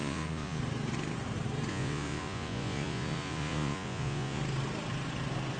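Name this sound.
motor scooter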